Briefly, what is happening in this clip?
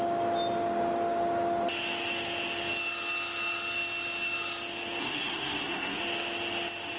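Table saw running, its blade nibbling a tenon into an ash handle blank in repeated passes: a steady motor and blade whine with the rasp of the blade cutting the wood.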